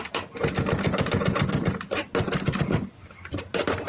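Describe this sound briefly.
Kitchen knife rapidly chopping and mincing garlic on a plastic cutting board.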